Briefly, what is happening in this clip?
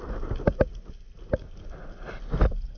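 Underwater sound through a GoPro's waterproof housing.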